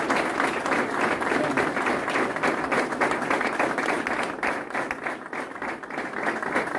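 A roomful of people applauding: steady, dense hand-clapping that holds at a constant level throughout.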